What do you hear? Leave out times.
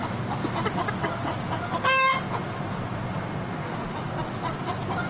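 Chickens clucking.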